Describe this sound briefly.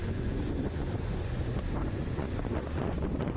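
Steady, loud wind rushing over the microphone of a handlebar-mounted camera on a moving motorcycle.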